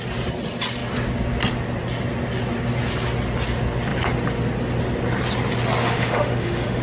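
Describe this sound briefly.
Wet, squishy kitchen sounds of thick tteokbokki sauce being worked, over a steady machine hum, with a dozen or so sharp clicks and clinks scattered through.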